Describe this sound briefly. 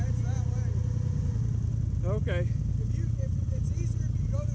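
ATV engine idling steadily, a constant low drone, with people talking over it.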